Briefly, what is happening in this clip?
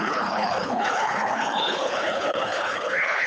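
Crows cawing.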